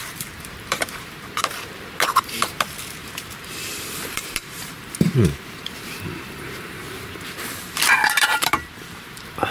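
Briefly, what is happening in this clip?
Aluminium mess tins and chopsticks being handled: scattered light clicks and scrapes of metal.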